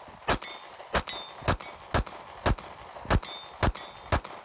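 Sig P365 9mm subcompact pistol firing eight shots in steady succession, about two a second, with a brief metallic ring after several of them. The pistol cycles every round without a stoppage while the shooter's thumbs press hard into the slide.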